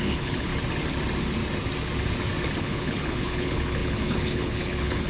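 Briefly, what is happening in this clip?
Steady low rumble of a boat's engine running, with a faint constant hum.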